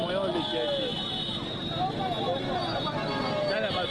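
Several people's voices shouting and calling over one another amid motorcycle traffic. A steady high tone sounds under them until about three seconds in.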